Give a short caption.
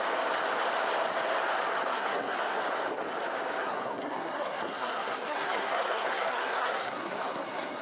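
Miniature railway train running, heard from aboard: steady rattle and rumble of wheels on the track, with a steady tone underneath.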